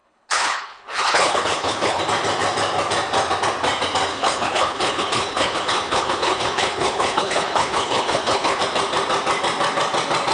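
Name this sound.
motorcycle engine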